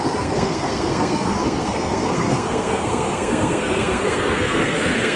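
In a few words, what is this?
creek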